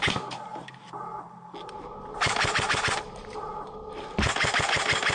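Airsoft gun firing: a single shot, then two short full-auto bursts about two seconds apart, each a rapid run of about a dozen shots a second.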